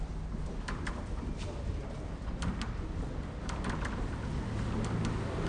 Düsseldorf, Heinrich Heine Allee, Kaufhof, door - düsseldorf, heinrich heine allee, kaufhof, door
the sounding entrance door of the old kaufhof building - some passengers and shoppers passing by
soundmap d - social ambiences and topographic field recordings